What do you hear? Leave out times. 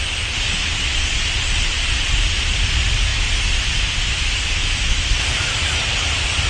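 A huge flock of common starlings lifting out of a reedbed roost all at once, a steady dense rush of wings and massed chatter: the dawn departure, or "explosion", from the roost.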